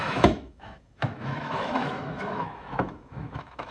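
Small clear plastic storage drawers being handled: a couple of sharp knocks as one drawer is pushed home, then a soft sliding rub as the next is drawn out, with a few light knocks near the end.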